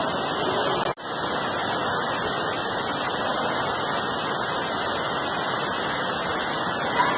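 Steady rushing background noise with no distinct events, broken by a brief dropout about a second in where the recording cuts.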